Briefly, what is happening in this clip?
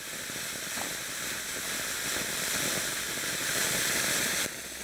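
Klasek Signature Vulkan 250 g ground fountain burning.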